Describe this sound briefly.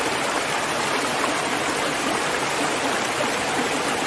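Stream water rushing steadily over rocks.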